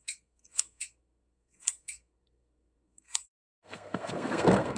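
Scissors snipping: about seven short, sharp snips, several in quick pairs, over the first three and a half seconds. Near the end comes a whoosh, about a second long, that swells louder and then stops.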